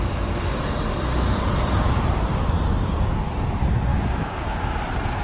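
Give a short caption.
Street traffic: cars passing on a city road as a steady rumble.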